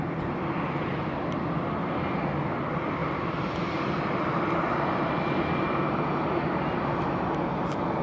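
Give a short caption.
Volotea Airbus A319-112's twin CFM56 turbofan engines running at taxi power as the jet rolls past, a steady jet hum over a low drone.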